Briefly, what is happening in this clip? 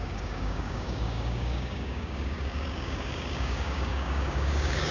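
Farm tractors driving past one after another in a procession, their diesel engines running with a low drone. The engine and tyre noise swells as each tractor comes close and fades as it goes by.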